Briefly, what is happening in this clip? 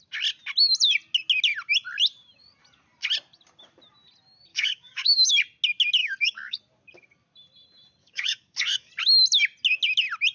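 Oriental magpie-robin singing.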